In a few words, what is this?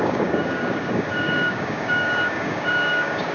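crane alarm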